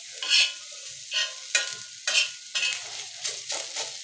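Flat steel spatula scraping and stirring pumpkin leaves, garlic and green chillies across a tawa, about two strokes a second, over a light sizzle of mustard oil as the leaves sauté on low heat.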